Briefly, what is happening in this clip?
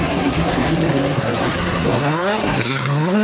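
Rally car at stage speed, its engine revving hard.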